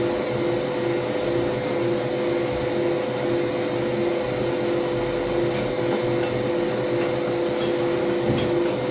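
MOPA fiber laser marking machine running: a steady fan-like hum with a constant tone, and a lower tone that pulses on and off in a regular rhythm. There are a couple of faint ticks near the end.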